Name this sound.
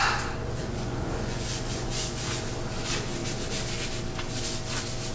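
aerosol spray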